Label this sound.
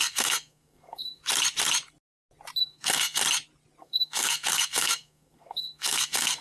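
clicks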